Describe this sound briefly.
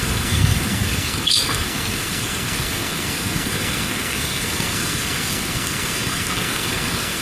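A steady rain-like hiss with a few brief, sharp sounds scattered through it.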